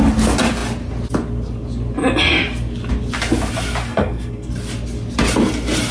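Chunky potting mix of perlite, orchid bark and leca balls being scooped from a container and tipped into a plant pot, in four rustling, scraping bursts.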